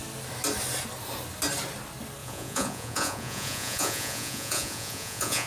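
String beans and pork stir-frying in a pan, sizzling steadily, while a spatula stirs them and scrapes and knocks against the pan about once a second.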